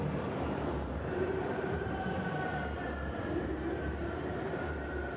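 Steady, loud din of a large, crowded hall: a low rumble with indistinct crowd murmur, no single sound standing out.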